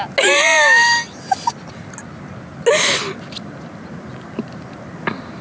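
A person's wordless drawn-out moan about half a second in, its pitch rising then falling, and a shorter one around two and a half seconds in; a single sharp click near the end.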